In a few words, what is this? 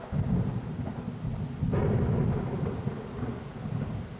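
thunder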